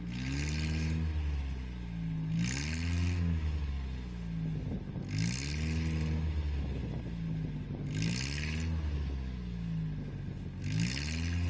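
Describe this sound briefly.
A 1991 Ford Ranger two-wheel-drive pickup's engine revved again and again, about a dozen times, each rev rising and falling in pitch, with a short hiss at the top of each rev as the driven wheels spin in deep icy snow: the truck is stuck and is being rocked to get it free.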